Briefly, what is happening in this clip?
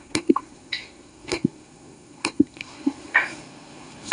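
Sharp clicks of a computer mouse and keyboard: about fifteen separate clicks, some single and some in quick pairs, with quiet gaps between.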